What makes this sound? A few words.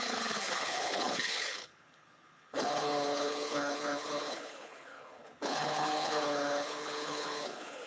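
nitro engine starter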